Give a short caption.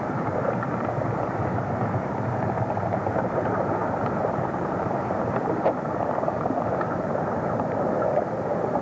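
Submarine lava eruption recorded underwater.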